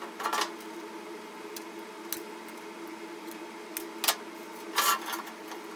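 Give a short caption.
Thin sheet metal and an empty square tin can being handled on a steel work table.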